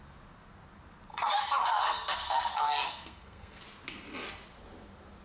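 A short recorded voice prompt, about two seconds long, from the bulb camera's small speaker, the kind these cameras play as they join the Wi-Fi network. A faint brief handling sound follows about a second later.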